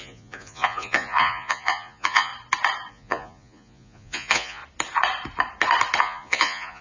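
A spatula scraping and tapping tomato paste out of a glass bowl into a saucepan: irregular clicks and scrapes against the glass and the pan rim, with a short pause about three seconds in.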